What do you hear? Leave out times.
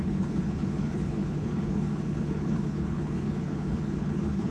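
Boeing 737-800's CFM56-7B engines heard from inside the cabin at taxi power.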